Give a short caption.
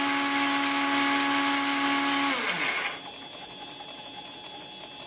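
A belt-driven tool post grinder, its Dremel-type rotary tool spinning a small grinding point in the mini lathe's chuck jaws, runs at speed with a steady whine and a high grinding hiss.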